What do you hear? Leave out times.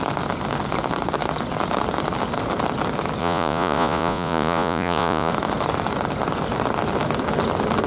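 Steady rain falling on a shallow river, a dense, even hiss of countless small drop impacts on the water.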